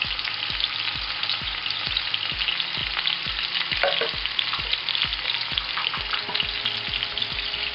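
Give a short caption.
Chopped onions, garlic and ginger frying in hot oil in a skillet: a steady sizzle with fine crackling.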